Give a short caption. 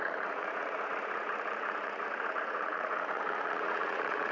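A 1997 Mercedes-Benz E300's OM606 3.0-litre inline-six diesel idling steadily just after a cold start.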